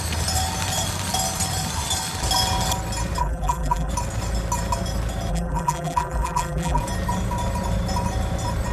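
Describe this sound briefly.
Bells on a herded flock of sheep clinking irregularly as the animals walk, short ringing notes over and over.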